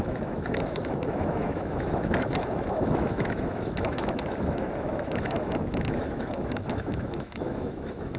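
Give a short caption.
Specialized Enduro mountain bike ridden down a dirt trail: steady tyre noise on the dirt with rapid rattles and knocks of the chain and frame over bumps, and wind on the microphone.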